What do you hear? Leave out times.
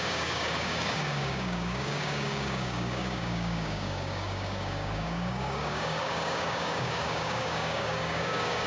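Bobcat S220 skid-steer loader's diesel engine running hard as it pushes and scoops dirt, its pitch rising and falling again and again, with a couple of brief knocks.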